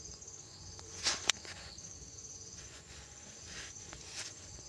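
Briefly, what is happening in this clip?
Crickets chirping in the background in trains of rapid high-pitched pulses, with a few sharp clicks.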